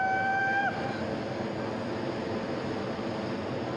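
A hot air balloon's propane burner firing with a loud, steady rushing roar. Over the first second, a high, level call or shout is held and then stops.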